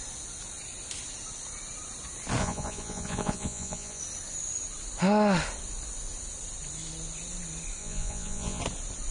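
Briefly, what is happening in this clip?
Forest ambience: a steady, high-pitched insect chorus, with a few faint rustles.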